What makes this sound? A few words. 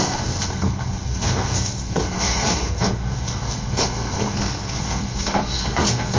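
metal parts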